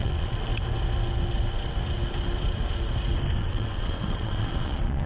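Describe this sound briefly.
Wind buffeting the microphone while riding an e-bike, a dense low rumble.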